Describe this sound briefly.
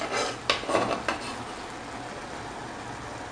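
Kitchen knife scraping grated raw beetroot across a wooden cutting board.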